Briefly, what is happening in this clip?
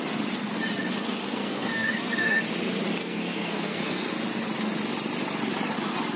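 Road traffic crossing a railway level crossing.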